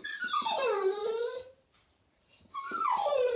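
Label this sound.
cheetah, dog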